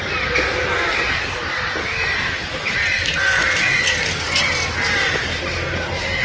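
A flock of birds calling over one another in a dense, continuous chorus of short calls.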